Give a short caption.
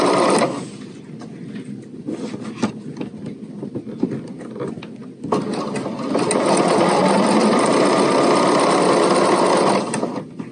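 BERNINA sewing machine stitching a straight seam along piping cord.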